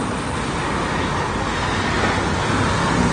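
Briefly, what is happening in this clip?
Steady city road traffic noise from passing cars and buses.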